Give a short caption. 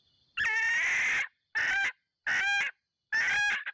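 Junglefowl hen (an F1 hybrid) giving her loud cackling 'kek-kek' call, the call used to draw in males.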